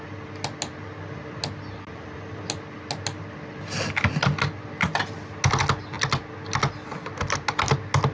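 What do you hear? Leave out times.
Computer keyboard keys clicking as code is typed and edited.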